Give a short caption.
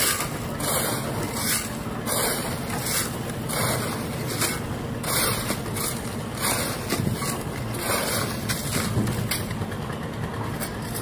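Steel shovel digging into a pile of crushed stone and tipping it into a metal wheelbarrow.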